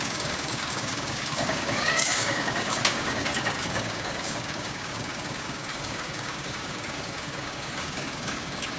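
Small narrow-gauge diesel locomotive, done up to look like a steam engine, with its engine running steadily as it moves slowly along the track. There is a brief high squeak about two seconds in.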